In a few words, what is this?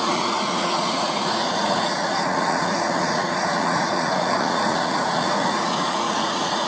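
blowtorch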